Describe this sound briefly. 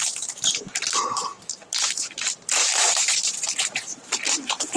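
Gold foil trading-card pack wrapper being crinkled and torn open by hand: irregular crackling crinkles.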